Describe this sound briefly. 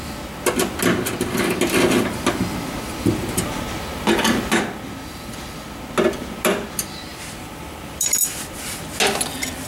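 Irregular small metallic clicks, taps and clinks of a hand tool and socket cap screws against the laser cutter's steel control panel as the screws are tightened, coming in short runs.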